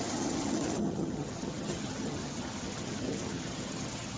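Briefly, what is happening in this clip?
Thunderstorm: steady rain with thunder.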